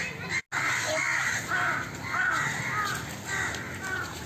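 A bird calling over and over: about eight short calls in four seconds. All sound drops out briefly about half a second in.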